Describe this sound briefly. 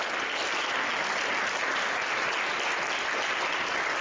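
Audience applauding steadily, a dense unbroken clatter of many hands clapping.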